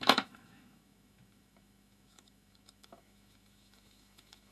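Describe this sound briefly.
Small clicks and taps of a screwdriver working a plastic inline mains connector.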